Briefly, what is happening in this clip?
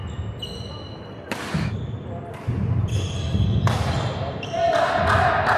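Badminton rally on a wooden indoor court: sports shoes squeaking on the floor and several sharp racket strikes on the shuttlecock.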